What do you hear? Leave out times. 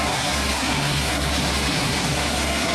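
Steady mechanical hum with several low, level tones, like a small motor or fan running.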